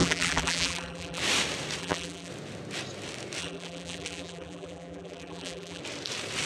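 An even hiss of noise with no speech, swelling briefly a few times and quieter in the middle.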